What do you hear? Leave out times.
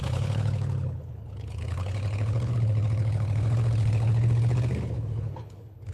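Off-road Jeep's engine revving and easing off in long pulls under load while crawling over obstacles.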